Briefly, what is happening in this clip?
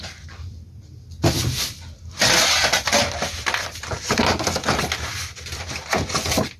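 Unpacking noise from a metal oven baking tray and wire grill rack being lifted and handled against cardboard packaging.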